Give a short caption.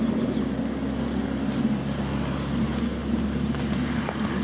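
Steady low hum of an engine running, with wind rumble on the microphone.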